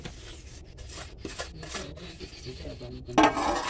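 A flat metal spatula scraping and rubbing against a stainless steel bowl in irregular strokes as it spreads a dry, ground mixture over flour. A louder burst of noise comes near the end.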